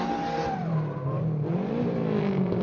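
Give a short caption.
Nissan S13 drift cars' engines revving up and down repeatedly as they drift, with tyres squealing and skidding.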